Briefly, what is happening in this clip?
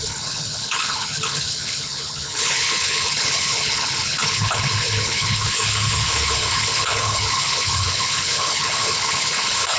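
Minced meat sizzling as it fries in oil in an open pressure cooker, with occasional clicks and scrapes of a wooden spatula.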